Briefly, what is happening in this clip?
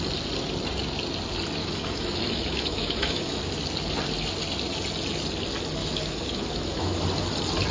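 Egg pakoras deep-frying in a wide pan of hot oil, the oil bubbling with a steady sizzle.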